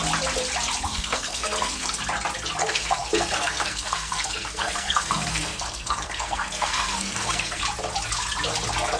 Soundscapes > Other
Water falling into a tank
Date and Time: 17/05/2025 9h17 am Venue: Moreira do Lima, Ponte do Lima Sound type: Signal- usually keynote sound but deliberately emphasized Type of microphone used: Iphone 14 omnidirectional internal microphone (Dicafone was the application used) Distance from sound sources: 1m
falling, nature, tank, water